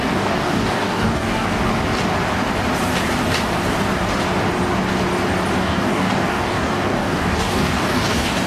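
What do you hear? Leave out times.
Cabin sound of a 1990 Flxible Metro B bus under way: its Detroit Diesel 6V92TAC two-stroke V6 diesel drones at a steady pitch over loud road noise. A few short clicks and rattles come through now and then.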